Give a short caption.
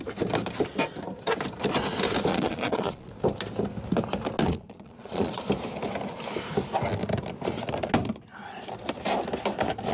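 Plastic inner door trim panel of a Toyota Aygo being pulled off the door: several sharp clicks as its retaining clips pop free, among irregular rustling and scraping of plastic against the door.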